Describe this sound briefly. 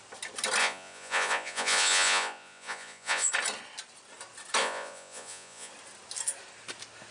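Hand ratchet wrench clicking in short runs, again and again, as bolts are worked loose on a lawn tractor's muffler mounting.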